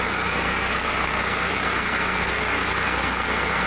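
Willys L-134 four-cylinder flathead engine running steadily on a test stand, freshly rebuilt and warming up toward operating temperature.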